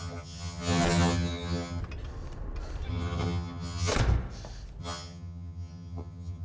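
Two heavy clunks about three seconds apart, with a low hum between them that drops away after the second clunk.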